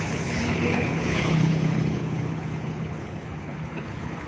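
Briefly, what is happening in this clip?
Road traffic passing.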